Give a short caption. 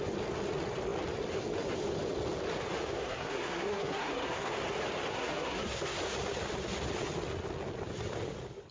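Small boat under way.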